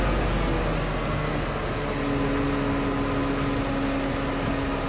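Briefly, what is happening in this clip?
Truck-mounted crane's diesel engine running steadily under load with a low hum.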